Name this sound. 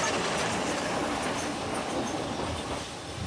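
steam train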